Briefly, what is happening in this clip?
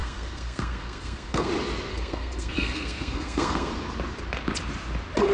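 Tennis ball struck back and forth with rackets in a rally.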